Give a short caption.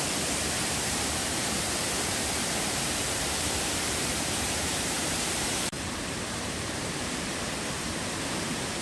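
Steady rushing of a white-water mountain torrent and waterfall in a narrow rock gorge, a loud, even noise.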